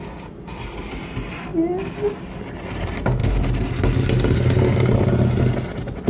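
Black marker scratching softly over a paper pattern as its outline is traced, with a few faint taps.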